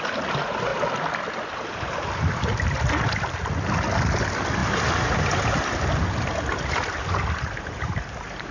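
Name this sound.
sea waves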